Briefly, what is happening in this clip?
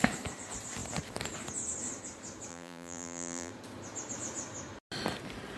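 Bats squeaking in short trains of rapid high chirps, with footsteps and scattered clicks on the gravel floor of the disused railway tunnel.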